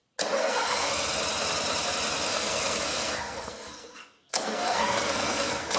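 Electric starter cranking a Briggs & Stratton 18 hp opposed-twin engine in two bursts of about three seconds each, the second starting about four and a half seconds in, without the engine catching: there is no spark, which the owner traces to a failed ignition coil.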